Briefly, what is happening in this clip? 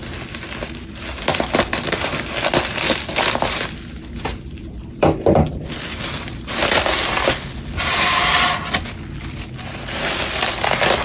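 Bubble wrap being cut open with a folding knife and unwrapped by hand.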